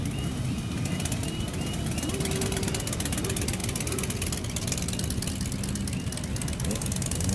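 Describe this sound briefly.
Several motorcycle engines idling and revving, rising and falling in pitch as bikes ride off, amid crowd chatter.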